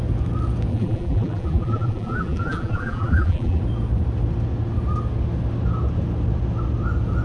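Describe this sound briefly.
Birds chirping over and over, short repeated calls, over a steady low rumble that is the loudest sound.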